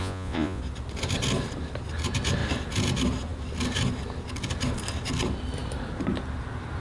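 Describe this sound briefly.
Wood being worked with a hand rasp or file.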